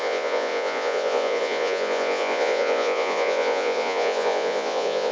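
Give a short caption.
Garden-scale model diesel locomotive running along its track, its electric motor and gearing giving a steady fast whir.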